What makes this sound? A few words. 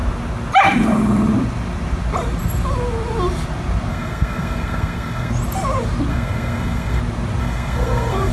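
dog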